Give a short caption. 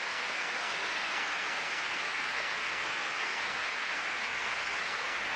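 Large audience applauding steadily, a long unbroken ovation.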